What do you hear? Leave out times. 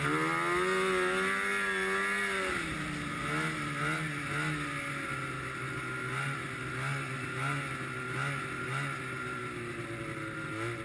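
340 cc fan-cooled two-stroke snowmobile engine under race throttle, revving up and easing off several times.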